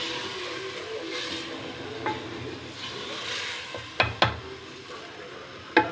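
Wooden spoon stirring thick lentil daal in a large aluminium pot, with two sharp knocks a little past halfway and another near the end as the spoon strikes the pot.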